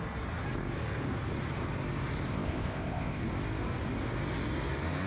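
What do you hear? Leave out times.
Dirt bike engines revving.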